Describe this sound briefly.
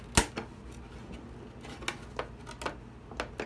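Bar clamps being released and lifted off a cello's glued rib: irregular sharp clicks and clacks as the clamps open and knock against the wooden body.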